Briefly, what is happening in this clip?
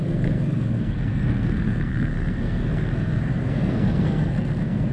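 Motorbike riding through city traffic: a steady engine and road noise.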